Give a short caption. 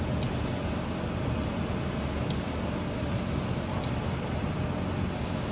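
Laser cutting machine running as it cuts a pattern in sheet stock: a steady rushing hum of air and fans, with a few faint ticks now and then.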